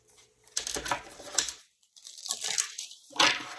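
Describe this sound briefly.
A deck of oracle cards being shuffled and handled.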